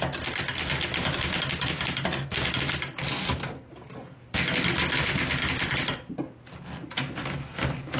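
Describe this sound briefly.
A 1927 Corona No. 4 portable typewriter being typed quickly: rapid runs of key and type-bar strikes with short pauses between bursts.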